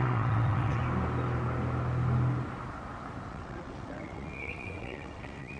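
Vehicle engine running with a steady low hum, cutting off abruptly about two and a half seconds in; faint high bird calls follow near the end.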